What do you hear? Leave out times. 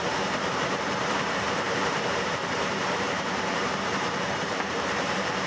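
Steady flight-deck noise of an airliner on an ILS approach: an even rush of airflow over the cockpit with the hum of the engines, unchanging in level throughout.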